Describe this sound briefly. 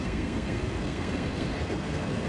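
CSX freight train's cars rolling past at close range: a steady loud rumble of steel wheels on rail, with clickety-clack from the wheels.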